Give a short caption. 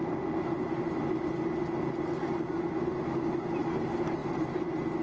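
Steady in-flight cabin drone of a Boeing 737-800, heard inside the cabin at a window seat over the wing: CFM56-7B turbofan engine and airflow noise, with a thin steady whine above the rumble.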